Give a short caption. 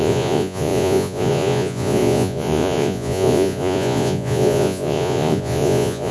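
Electrolux Turbo Flex LQ11 top-loading washing machine agitating: a motor hum and water sloshing.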